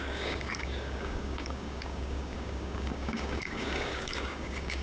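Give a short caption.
Small plastic toy railway signal being handled and switched.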